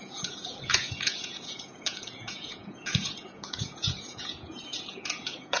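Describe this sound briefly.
Fingers kneading and pinching sticky slime in a small plastic cup: irregular quick sticky clicks and crackles, some louder snaps among them.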